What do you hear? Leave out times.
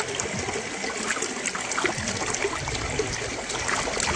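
A shallow stream running over rocks, a steady rushing trickle.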